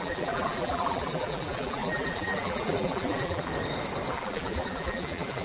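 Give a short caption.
Steady chorus of crickets trilling, with a few faint, short bird chirps scattered through it.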